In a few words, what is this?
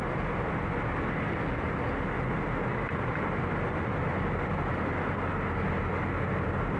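tugboat engine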